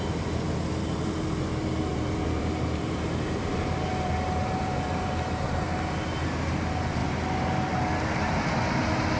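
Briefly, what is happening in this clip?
Kubota skid steer's diesel engine running steadily under hydraulic load while an OMEF tree shear works.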